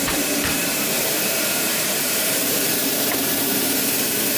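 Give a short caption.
Steak frying on a hot griddle with a steady sizzle.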